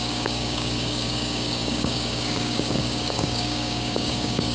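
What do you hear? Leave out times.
Aquarium pump humming steadily.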